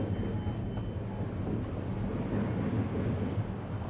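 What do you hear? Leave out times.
Freight train cars rolling slowly along street-running track, a steady rumble of wheels on rail.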